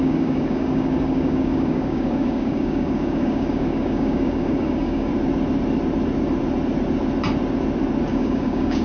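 Steady hum of a fan running in a small kitchen, with a faint scrape or two of a wooden spatula in a frying pan near the end.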